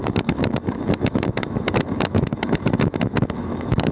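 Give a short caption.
DF velomobile rolling at about 42 km/h: a steady, loud rumble of tyre and road noise carried through the shell, with constant small rattles and knocks.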